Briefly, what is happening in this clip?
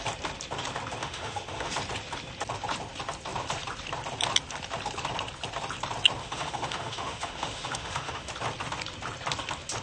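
Calico kitten licking a lickable cat treat squeezed from a tube: a steady run of rapid, small wet licking clicks.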